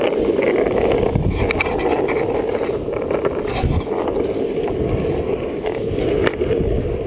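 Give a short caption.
Longboard wheels rolling fast over asphalt with the board pulled along by a dog.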